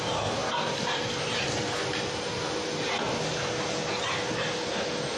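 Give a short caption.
A dog panting in short breaths, with soft whimpers, as it moves about.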